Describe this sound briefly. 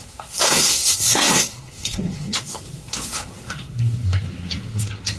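Rustling and knocking of medicine boxes and packaging being handled on a counter.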